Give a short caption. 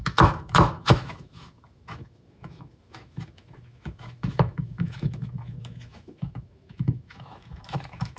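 Kitchen knife chopping green peppers finely on a wooden cutting board.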